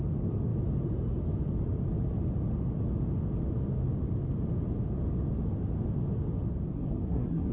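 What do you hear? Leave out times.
Steady low roar of an Airbus A330-300's cabin in flight: its two General Electric CF6-80E1 turbofan engines and the airflow over the fuselage, heard from a rear economy window seat.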